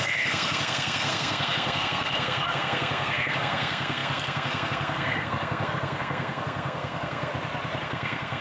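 A small engine-driven water pump running steadily with a fast, even beat, while water gushes from its outlet pipe into a pond. A few faint short chirps sound over it.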